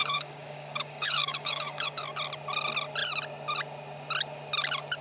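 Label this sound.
clamps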